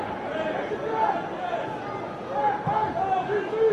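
Football stadium crowd: many spectators' voices shouting and calling over a steady murmur.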